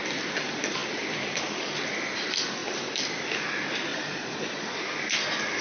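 Close-up eating sounds from a man eating rice and fish fry by hand: soft, wet chewing and small mouth clicks. Near the end come two sharp crunches as he bites into a slice of raw vegetable.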